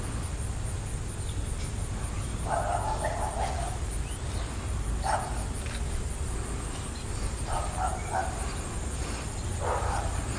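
A dog barking several times with pauses between: a longer bark about two seconds in, then short barks roughly every two seconds.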